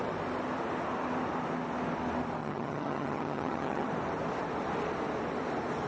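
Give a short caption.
Steady roar of dense highway traffic, trucks and cars passing at speed on a multi-lane toll road.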